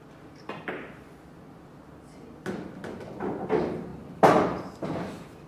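Pool shot: the cue tip clicks against the cue ball and the cue ball clicks into an object ball about half a second in. After that comes a run of heavier knocks as balls strike cushions and drop into a pocket, the loudest about four seconds in.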